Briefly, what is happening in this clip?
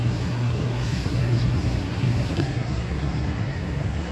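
Steady low mechanical drone with a constant low hum.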